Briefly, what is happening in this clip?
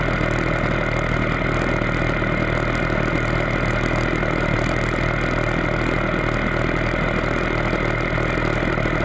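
Kawasaki ZX10R's inline-four sportbike engine idling steadily up close.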